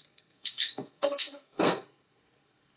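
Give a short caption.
Brass and copper plumbing fittings and metal hand tools clinking and knocking as they are handled, fitted together and set down on a workbench. The clinks come irregularly.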